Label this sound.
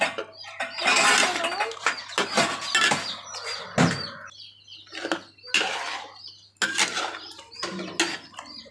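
spatula on wok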